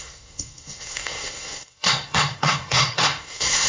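A removed car fuel filter being knocked to shake loose dirt inside it: five sharp knocks in quick succession, about three a second, starting about halfway in, the first the loudest.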